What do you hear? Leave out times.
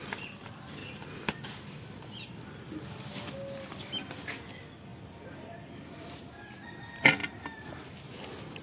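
Rustling of bitter gourd leaves and vines being handled, with a few scattered sharp clicks and some faint short chirps.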